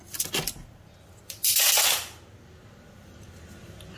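Steel tape measure being released and retracting into its case: a few light clicks, then about two seconds in a short metallic rattling zip lasting under a second.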